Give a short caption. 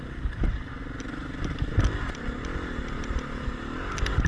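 Enduro motorcycle engine running as the bike is ridden over a rough, rocky dirt trail, its pitch rising and falling with the throttle. Several sharp knocks and some clatter from the bike jolting over rocks cut through it now and then.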